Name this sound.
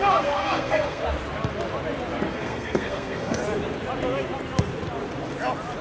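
football players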